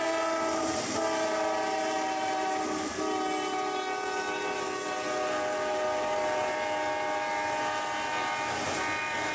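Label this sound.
train horn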